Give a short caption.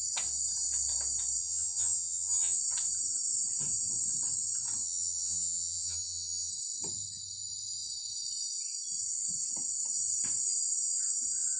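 Steady high-pitched chorus of insects, with scattered light clicks and knocks from hands working in the engine bay.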